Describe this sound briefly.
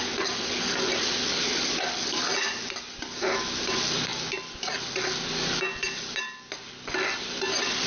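Metal spatula stirring and scraping a thick masala frying in a metal kadai.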